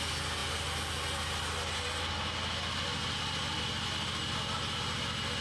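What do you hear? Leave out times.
Large sawmill vertical band saw running with a loud, steady motor hum and blade hiss as a thick wooden slab is fed through the blade.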